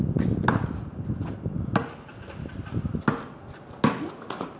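A basketball bouncing on concrete pavement, four sharp slaps a little over a second apart, with sneakers scuffing and shuffling on the concrete.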